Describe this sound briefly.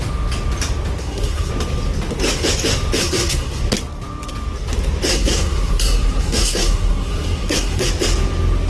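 Sharp airsoft gun clacks in scattered bursts.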